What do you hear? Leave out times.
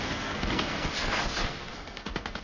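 Battle gunfire: rapid rifle and machine-gun shots crackling over one another.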